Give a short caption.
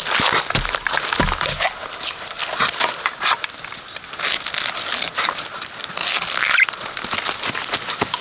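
Dense crackling and crunching of dry leaf litter and twigs, over a steady high hiss.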